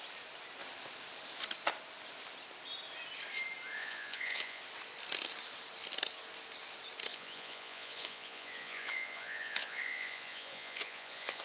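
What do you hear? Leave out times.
Fixed-blade knife cutting notches into a green wood stick.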